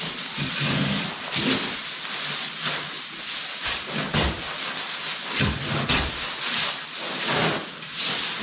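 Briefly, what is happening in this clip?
Pitchfork spreading straw bedding in cow stalls: straw rustling and swishing, with the fork knocking and scraping on the concrete.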